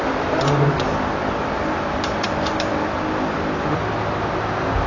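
Light metallic clicks and taps of tools and engine parts being handled, about seven in all, most of them in a quick run about two seconds in, over a steady hiss.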